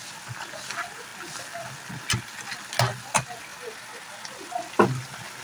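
A spoon knocking and scraping against a steel pan as cooked crabs in sauce are stirred: a few scattered sharp clicks over a faint background.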